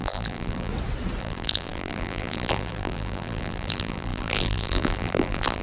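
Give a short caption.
Close-up sounds of boiled lobster being eaten: hard shell crackling and clicking as fingers pick and peel it, mixed with chewing. The clicks come irregularly.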